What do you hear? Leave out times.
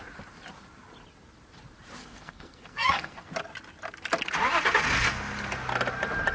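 An African wild dog gives a short rising contact call, the call of a dog separated from its pack trying to find the rest of the group.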